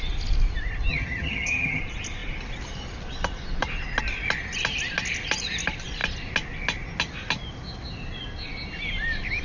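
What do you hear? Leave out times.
Many wild birds chirping and calling over one another in dense woodland, with short quick calls throughout.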